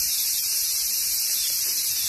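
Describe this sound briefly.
Steady, high-pitched cicada chorus that holds unchanged throughout.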